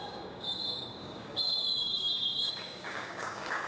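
Referee's whistle blown in long, shrill blasts, the last about a second long: the whistle ending the match. Scattered clapping starts near the end.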